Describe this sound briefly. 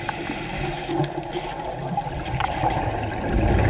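Scuba regulator breathing heard underwater.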